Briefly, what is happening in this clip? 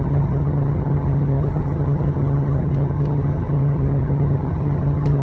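Steady low rumble and hum of a V/Line diesel passenger train running, heard from inside the carriage as it pulls through a station.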